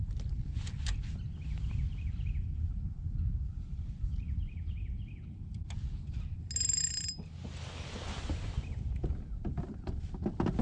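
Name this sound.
wind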